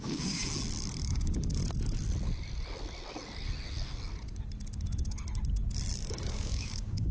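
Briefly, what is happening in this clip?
Wind rumble and clothing rubbing against a body-worn camera's microphone, with several runs of rapid clicks, while the angler scrambles on the bank.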